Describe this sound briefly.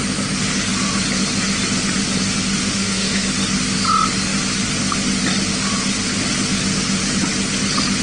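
Outdoor night ambience through a wildlife camera's microphone: a steady hiss over a low hum.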